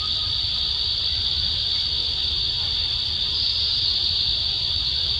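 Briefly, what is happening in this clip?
Steady, high-pitched chorus of forest insects running without a break.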